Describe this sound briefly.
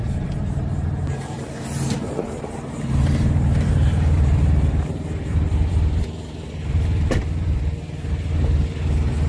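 Semi-truck's diesel engine idling steadily.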